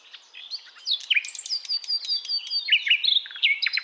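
Songbird singing: a fast run of clear, high chirping and whistled notes, several sliding down in pitch, growing louder about a second in.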